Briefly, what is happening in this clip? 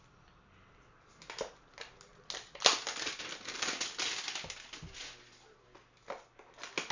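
Cardboard hanger box being opened and the plastic wrap around a stack of trading cards crinkling and tearing as it is stripped off, in irregular rustling bursts.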